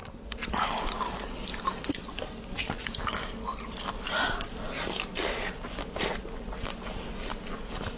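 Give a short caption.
Close-miked biting and chewing of star fruit (carambola), with many small sharp crunches through the whole stretch.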